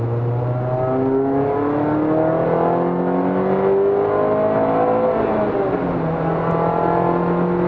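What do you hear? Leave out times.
Peugeot 206 RC's 2.0-litre four-cylinder engine heard from inside the cabin at track speed.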